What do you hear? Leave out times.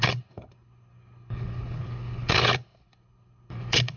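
Bolt cutters shorting across live wiring on a simulated 70-volt, 100-amp supply: three short bursts of steady electrical buzzing, each with a loud sharp crack of arcing.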